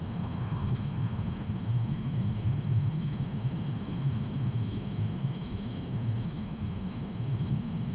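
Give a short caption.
Steady high-pitched insect chorus.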